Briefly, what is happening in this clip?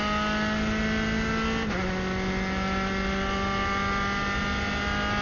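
Spec Racer Ford race car's engine at racing speed.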